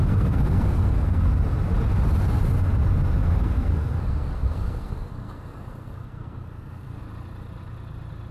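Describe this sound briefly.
Yamaha MT-09's three-cylinder engine and wind noise heard from onboard.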